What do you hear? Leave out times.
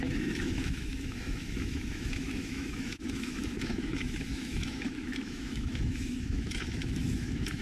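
Mountain bike rolling fast over a dirt singletrack, heard from a mic on the handlebars: a steady rumble of knobby tyres on dirt, with constant rattling and clatter from the bike over bumps.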